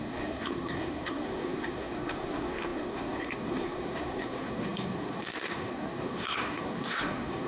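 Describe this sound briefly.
Close-up sounds of someone eating: chewing with short crunchy bites and mouth clicks, coming in small clusters.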